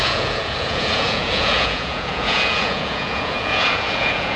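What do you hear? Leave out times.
Boeing 747-451's four turbofan engines on landing approach: a steady loud jet roar with a thin high whine that slowly falls in pitch.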